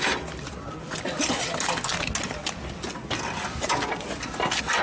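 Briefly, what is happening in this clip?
Irregular metallic clicks and clatters of a steel control cable and its clamp being handled and fitted onto a walking tractor's handlebar.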